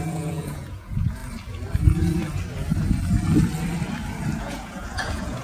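Low, uneven outdoor rumble with no clear single source.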